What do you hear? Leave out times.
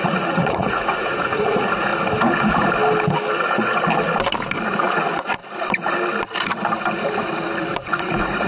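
Water rushing and splashing along the hull of a Musto Skiff sailing dinghy under way, with scattered knocks and clatter throughout.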